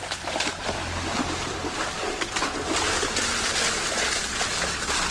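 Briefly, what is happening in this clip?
Feet splashing and sloshing through a shallow muddy stream as people wade quickly along it, in many quick, irregular splashes.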